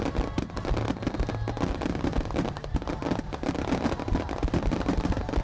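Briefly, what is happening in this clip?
Starmine fireworks barrage: shells launching and bursting in rapid, unbroken succession, a dense run of bangs and crackles with no pause.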